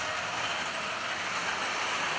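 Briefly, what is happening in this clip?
Freight train of container and tank-container flat wagons rolling past close by: a steady rush and rumble of wheels on rail.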